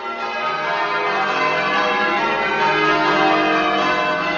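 Peal of church bells ringing, many bells overlapping, swelling up over the first second or so.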